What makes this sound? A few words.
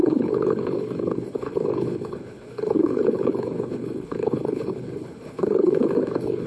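cat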